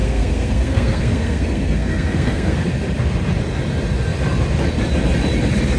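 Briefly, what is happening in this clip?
Freight train cars rolling past close by: the steady rumble of steel wheels on rail from a long string of tank cars, boxcars and hoppers.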